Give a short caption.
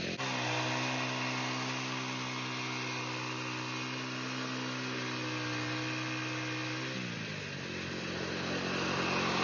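Kohler gasoline engine on a portable manual band sawmill running steadily while its band blade cuts through a hemlock log.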